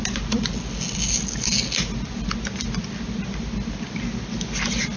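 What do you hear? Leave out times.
Fingernail picking and scratching at the seal of a cardboard box, with several sharp clicks and short tearing scrapes as the seal gives way.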